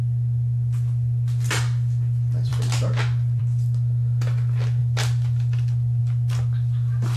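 A steady low hum runs throughout and is the loudest sound, with light clicks and rustles of cards and packaging being handled on a tabletop; a sharp click about one and a half seconds in.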